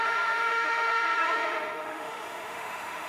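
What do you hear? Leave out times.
Metro-North commuter train horns sounding at grade crossings: a series of long and short blasts, each a chord of several notes.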